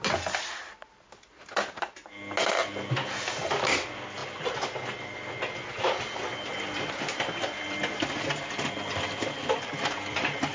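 Miele Novotronic W971 front-loading washing machine on a wash cycle, with freshly replaced shock absorbers: after a few scattered clicks, the drum motor starts about two seconds in and turns the drum with a steady hum and whine, with two loud knocks soon after it starts, then stops near the end.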